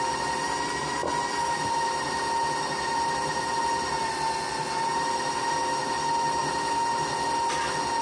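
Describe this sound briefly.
Electric stand mixer running steadily with a high motor whine, beating an egg into the creamed butter and sugar.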